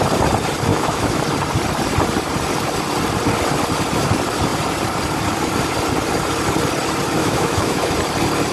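Vehicle engine running steadily while on the move, with steady wind and road noise.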